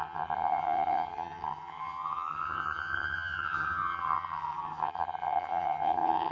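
Police car siren in a slow wail: the tone falls, rises over about two and a half seconds, falls again and starts to rise once more, about one full rise and fall every five seconds.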